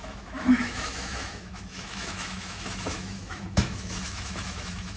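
Soft plastic running flask full of soapy water being shaken hard by hand, with faint sloshing and rustling and one sharp knock about three and a half seconds in.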